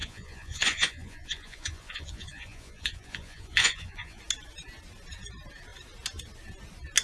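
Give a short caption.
Scattered small metallic clicks and taps as a screwdriver and metal fittings are worked on top of a diesel engine, over near silence. The clicks come at irregular intervals.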